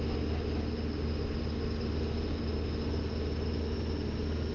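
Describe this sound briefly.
1971 American LaFrance Aero Chief fire truck's engine running as the truck drives along, heard from inside its open cab with road and wind noise.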